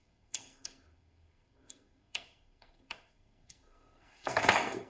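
Scattered light metal clicks and taps from parts of a mini lathe being handled at the tool post and compound slide, about seven in four seconds. Near the end comes a louder, brief scraping rustle.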